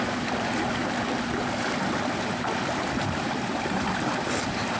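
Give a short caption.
River water churning and splashing as the floating BMW E46's turning wheels paddle it, with the car's engine running in gear.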